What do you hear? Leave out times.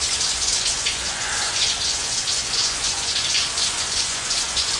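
Running shower water, a steady hiss and patter of spray falling on skin and the floor.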